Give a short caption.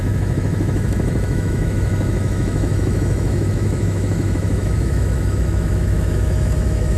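Helicopter in flight: a loud, steady drone of rotor and engine with a steady high whine over it.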